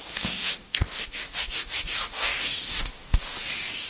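Bare palms rubbing together right against a microphone, a dry swishing friction in quick strokes. There is a sharp knock about a second in and a louder one near the end.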